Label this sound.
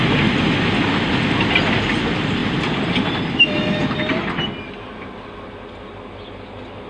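train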